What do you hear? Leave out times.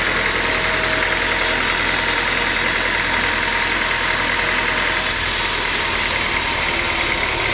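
Large band sawmill running steadily as its carriage feeds a huge log through the band saw blade.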